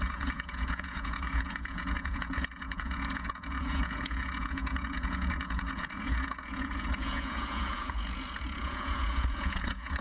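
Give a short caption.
Downhill mountain bike riding over a rocky dirt trail, heard from a GoPro mounted on the bike: a steady low wind rumble on the microphone with constant rattling and clatter of the bike and tyres over stones and gravel.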